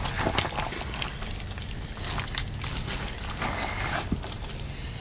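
Seasoning shaken from a round shaker onto a raw prime rib roast: a faint patter of granules with soft ticks as the shaker is worked, and a hand rubbing over the meat.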